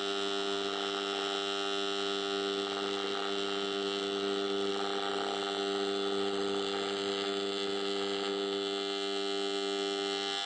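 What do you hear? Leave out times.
AC TIG welding arc from a Lincoln Invertec V205-T on AC square wave, buzzing steadily as cast aluminum is welded.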